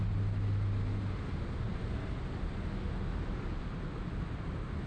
Sec., Heping E. Rd., Da’an Dist., Taipei City - Traffic Sound
Traffic Sound, Heavy traffic